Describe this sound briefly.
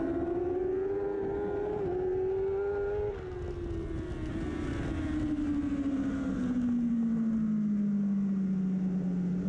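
Onboard sound of a Kawasaki superbike engine racing on track, its pitch climbing under throttle and falling away through the corners.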